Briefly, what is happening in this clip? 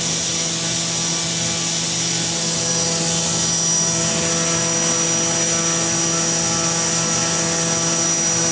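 Drone-scale propeller on a brushless motor turning steadily at about 5,000 RPM on a thrust test stand: a faint, steady hum with a thin high whine above it.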